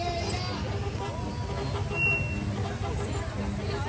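Quad bike (ATV) engines running at low speed, with people's voices over them. A short high tone sounds about two seconds in.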